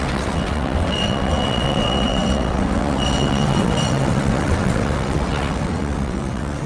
Śródmieście, Gdańsk, Polska - Rattle
A sheet of plexi glass rattling to the passing by cars.